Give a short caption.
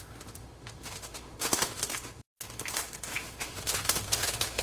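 Light handling noise at a craft table.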